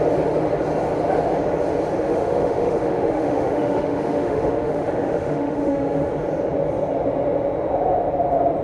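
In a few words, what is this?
subway train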